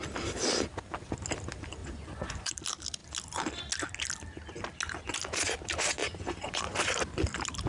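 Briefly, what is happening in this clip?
Close-up chewing and crunching with wet mouth smacks, from a person eating rice and fried fish and pork by hand.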